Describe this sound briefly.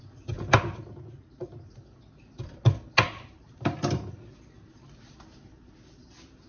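Knife chopping squash on a wooden cutting board.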